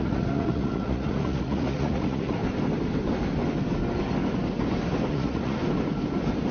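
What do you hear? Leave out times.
Passenger train running through at speed: the locomotive.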